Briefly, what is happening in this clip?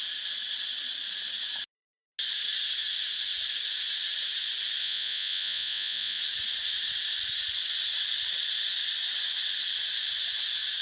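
Steady chorus of insects, a continuous high-pitched drone.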